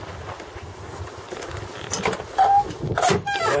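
Car door being opened: low handling noise, then a few sharp clicks and knocks near the end as the latch releases and the door swings open.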